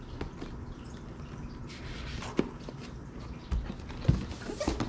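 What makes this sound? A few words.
plastic wrap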